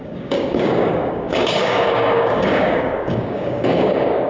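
Squash ball being struck by racquets and hitting the court walls in a rally: a handful of sharp smacks, the sharpest about three-quarters of a second in, a pair around a second and a half, and one more near four seconds.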